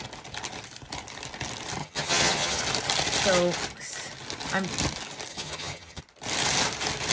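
A plastic poly mailer bag crinkling and rustling as it is handled and cut open with scissors, in two loud stretches: about one and a half seconds in and again near the end.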